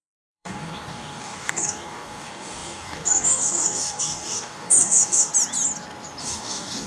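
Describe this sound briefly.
Small songbird singing.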